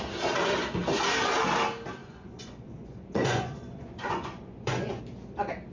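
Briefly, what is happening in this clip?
Kitchen bowls and dishes clattering as a big bowl is handled.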